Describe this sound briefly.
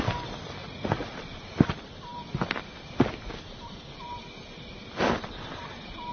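Night outdoor ambience: a steady high insect chirring with faint short chirps repeating irregularly. Scattered footsteps and rustles over it.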